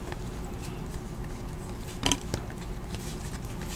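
Trading cards being handled and sorted by hand: faint sliding and ticking, with one sharper tap a little over two seconds in, over a steady low hum.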